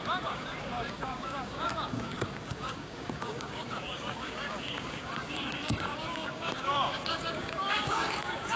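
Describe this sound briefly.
Voices of spectators and players around a football pitch, with scattered sharp knocks of the ball being kicked.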